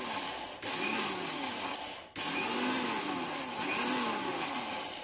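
Electric mixer grinder running in short pulses, coarsely grinding soaked urad dal without water. The motor cuts out for an instant twice, a little under a second in and about two and a half seconds in, then runs again until it winds down near the end.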